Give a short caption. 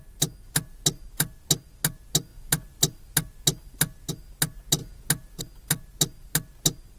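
Car turn-signal indicator ticking inside the cabin, an even run of clicks at a steady pace, over a low steady hum.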